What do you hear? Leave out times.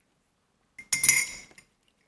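Ceramic coffee mug set down and handled on a table, with the metal spoon in it clinking against the mug.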